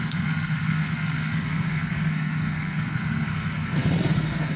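WD102 Pro rice combine harvester running steadily as it cuts rice: a continuous low engine drone, briefly louder about four seconds in.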